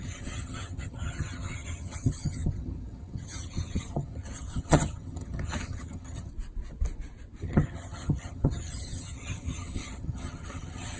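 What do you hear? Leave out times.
Kittens' paws and claws scratching and scrabbling on carpet and against cardboard box walls.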